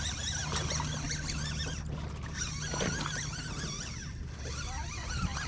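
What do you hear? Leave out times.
Boat's outboard motor running at idle, a steady low hum, under a wash of water and wind noise, with faint wavering high tones over it.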